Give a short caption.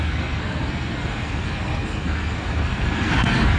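Ballpark crowd murmur.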